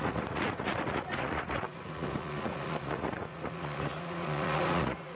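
Motorboat engine running steadily at speed, a constant hum under rushing water and wind buffeting the microphone.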